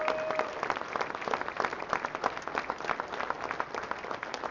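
Audience applauding, dense clapping that eases off toward the end, with a held cheer from the crowd in the first second.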